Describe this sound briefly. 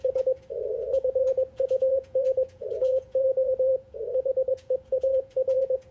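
Morse code (CW) on the 80-metre band, sent and heard through an Icom IC-746PRO HF transceiver: a steady mid-pitched tone keyed on and off in quick dots and dashes, with faint static crackles behind it.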